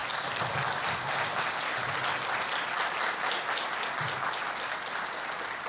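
Audience applauding: many hands clapping together steadily.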